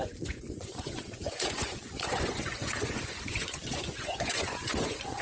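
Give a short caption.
Wind buffeting the microphone over the wash of the sea.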